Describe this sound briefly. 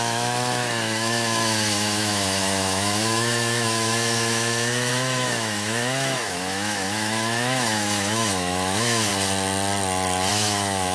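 Stihl MS 382 two-stroke chainsaw running at full throttle while cutting into a mahogany trunk, its engine pitch sagging and recovering as the chain bites into the wood.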